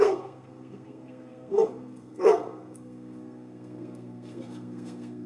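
Dog barking three times, one bark then two close together about one and a half seconds in, in alarm at a mounted deer head.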